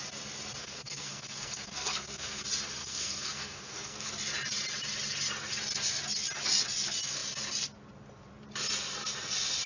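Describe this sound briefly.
Water hissing from a garden-hose spray nozzle aimed into a car's wheel well, rinsing the suspension and brake parts.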